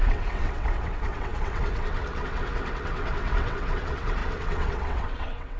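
Engine of a heavy work vehicle running, a steady deep rumble that starts abruptly and eases off slightly near the end.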